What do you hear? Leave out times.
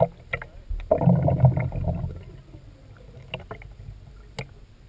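Muffled water sloshing and splashing around a camera held just under the sea surface.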